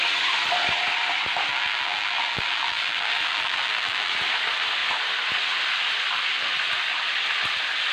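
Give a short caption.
Ketupat palas, leaf-wrapped glutinous rice parcels, deep-frying in hot oil in a wok: a steady, loud sizzle, with a few sharp clicks scattered through it.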